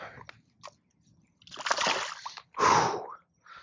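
A bass released back into shallow pond water, splashing twice about two seconds in, the second splash following the first within a second.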